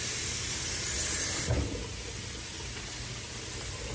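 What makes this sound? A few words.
frying food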